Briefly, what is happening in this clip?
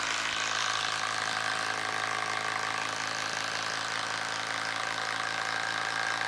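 DeWalt 12V Xtreme compact impact driver hammering steadily without let-up as it drives a long screw down into a wooden log.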